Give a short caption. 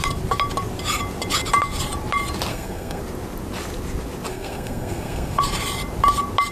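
Curry being scraped out of an iron frying pan onto a metal plate with a wooden spatula: repeated clinks and taps, each leaving the plate ringing briefly. It comes in a short bout.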